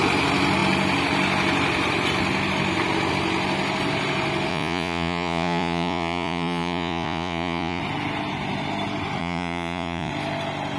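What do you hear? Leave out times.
Kubota MU5501 tractor's 55 hp diesel engine running steadily under load while pulling a mounted reversible plough through soil. The engine note holds a constant pitch.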